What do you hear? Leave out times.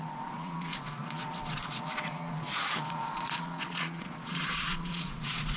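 Knife filleting a small redfin perch on a plastic cutting board: irregular scraping and tearing strokes as the blade works along the bones and through the tough skin.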